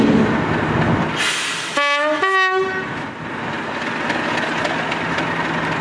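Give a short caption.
Southern Railway Merchant Navy class steam locomotive No. 35006 working past, a steady noise.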